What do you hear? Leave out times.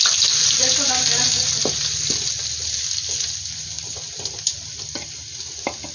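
Chopped red onions hitting hot oil in a kadhai.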